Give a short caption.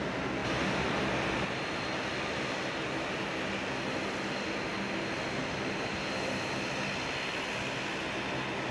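A De Havilland Canada Dash 8-400's twin Pratt & Whitney PW150A turboprops running at taxi power: a steady high whine over a dense, even propeller drone.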